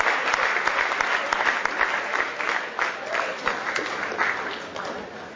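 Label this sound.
crowd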